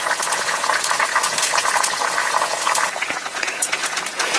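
Pot of food bubbling at the boil, with irregular crackles and pops.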